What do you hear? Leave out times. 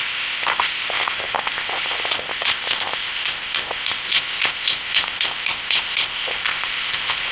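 Birch firewood being split and handled.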